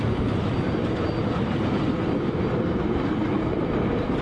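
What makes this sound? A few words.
steam locomotive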